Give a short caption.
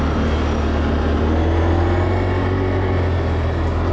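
Can-Am Outlander 800 Max XT ATV's V-twin engine running steadily under way, its pitch slowly falling and rising with the throttle.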